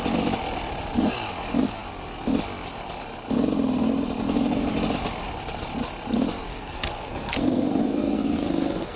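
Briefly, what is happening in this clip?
KTM 250 EXC two-stroke enduro motorcycle engine being ridden off-road.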